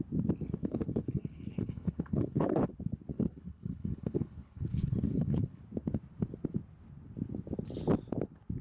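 Irregular low rumbling and thumps from wind buffeting and handling noise on a handheld camera's microphone while walking over grass.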